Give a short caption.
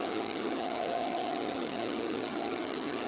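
Dubai Metro train running past, a steady rush of rail noise.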